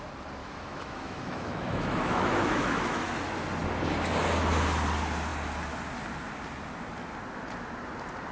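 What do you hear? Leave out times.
Cars passing by on a road one after another, each one's tyre and engine noise swelling in and fading away.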